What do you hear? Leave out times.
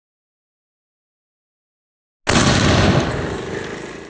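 Two aerial firework shells bursting.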